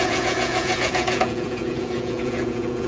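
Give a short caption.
Benchtop drill press running, driving an adjustable circle-cutter bit through a plastic bucket lid.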